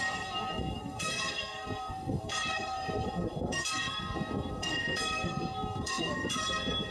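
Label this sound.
church bell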